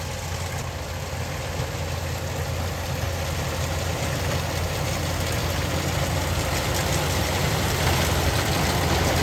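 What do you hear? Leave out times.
Kubota 105 combine harvester's diesel engine and threshing machinery running steadily while cutting rice. It grows louder as the machine draws near.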